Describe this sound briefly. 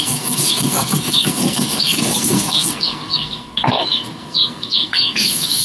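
Stick of charcoal rubbed and scratched across drawing paper in quick repeated strokes, going over the paper again to darken its mid-tone.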